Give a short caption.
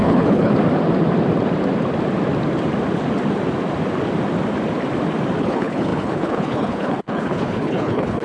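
Steady rushing noise of water and wind.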